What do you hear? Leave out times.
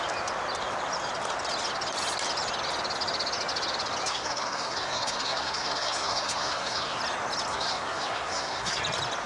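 Tennis balls struck by rackets on an outdoor hard court.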